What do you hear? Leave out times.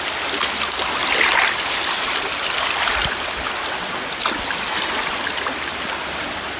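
Kayak paddling on a creek running high: paddle strokes splashing and water washing along the hull, with a few sharp knocks.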